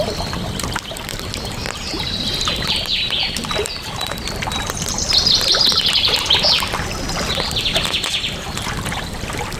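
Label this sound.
birds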